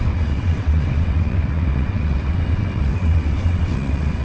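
Passenger train running through a station, heard from inside the carriage: a steady low rumble with a faint, steady high tone over it.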